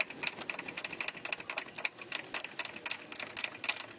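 22 mm ratcheting wrench clicking rapidly as it runs the nut down onto a car's lower ball joint stud, the pin held still with a hex key.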